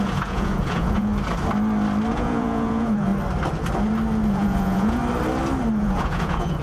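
Ford Escort Mk II rally car at speed on a gravel stage, heard from inside the cabin. The engine revs climb and drop a couple of times as the driver works the gears, over a steady gravel rush with sharp clicks of stones striking the car.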